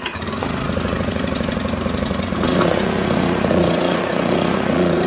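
Powerfist GX200-clone single-cylinder engine catching on a recoil-starter pull about half a second in and running, its speed shifting up and down partway through. This is the idle surge that the owner puts down to a carburetor that is likely clogged a bit.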